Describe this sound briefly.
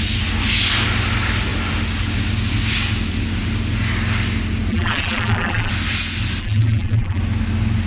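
Steady low hum of assembly machinery, with repeated bursts of high hissing.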